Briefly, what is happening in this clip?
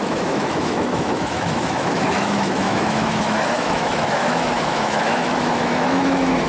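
Diesel tractor engines running close by: a loud, steady mechanical noise.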